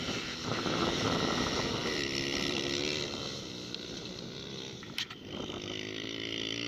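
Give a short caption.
Dirt bike engines revving up and down as the bikes ride laps of a dirt flat track. The pitch rises and falls as they accelerate and pass.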